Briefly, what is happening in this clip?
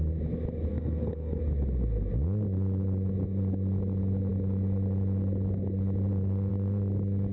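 Stock exhaust of a 2008 MINI Cooper base (R56) with its 1.6-litre four-cylinder, recorded right at the tailpipe while driving, a little distorted and tinny from the close camera. The engine note holds steady at cruising revs.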